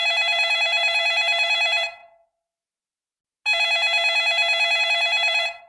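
Telephone ringtone ringing twice, each ring about two seconds long with a fast warbling trill, separated by a pause of under two seconds.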